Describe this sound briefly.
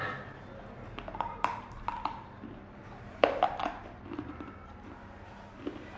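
A person biting and chewing a thin, crisp round cracker.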